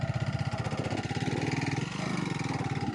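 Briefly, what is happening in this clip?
Motorcycle engine running steadily as the bike is ridden.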